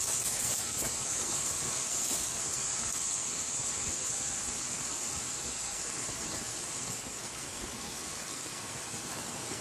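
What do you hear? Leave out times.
Steady high-pitched insect chorus, swelling and easing slowly, with a few faint clicks.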